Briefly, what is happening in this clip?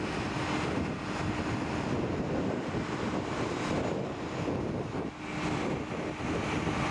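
Wind buffeting the microphone in gusts over a steady outdoor rumble.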